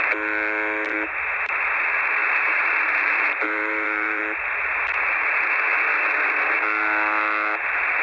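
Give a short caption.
Shortwave receiver static in USB on 17730 kHz with a faint, repeating pulse from one of the new Russian buzzer signals.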